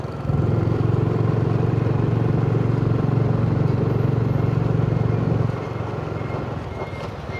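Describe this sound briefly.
Wind rumbling on the microphone of a camera carried on a motorbike riding fast, over the bike's engine and road noise.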